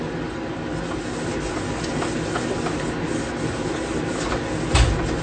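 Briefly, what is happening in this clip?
Dishwashing at a stainless steel sink: a black air-fryer basket is handled and scrubbed with a few sharp knocks against the sink.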